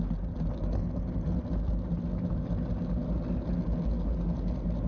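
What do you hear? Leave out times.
An HO-scale model train running along its track, heard close up from a camera riding on the train: a steady whirring running noise.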